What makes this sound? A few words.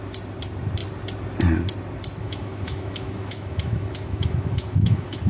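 relay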